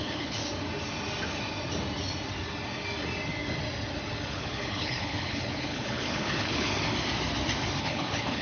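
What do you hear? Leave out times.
Freight train of autorack cars rolling past: a loud, steady rumble of steel wheels on rail, with thin high wheel squeal over it.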